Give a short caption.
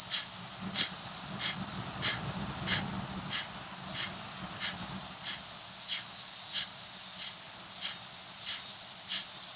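Steady, high-pitched shrill of insects.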